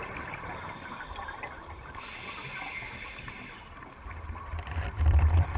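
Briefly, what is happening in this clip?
Scuba diver breathing underwater, heard through a GoPro's underwater housing.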